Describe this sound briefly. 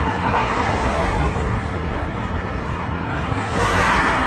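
A city transit bus's diesel engine running close by with a low rumble.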